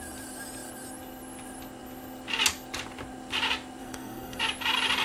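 Small DC load/unload motor of a Panasonic CD player's disc-loading mechanism driving its belt and plastic gear train, run in two short bursts and then for about a second near the end. The whirring comes from gears the owner takes to be noisy and in need of lubrication.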